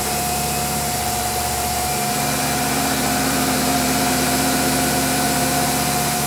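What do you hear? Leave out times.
Tormach CNC mill's spindle running with a 5/16-inch three-flute end mill cutting an aluminum workpiece: a steady whine with machining noise.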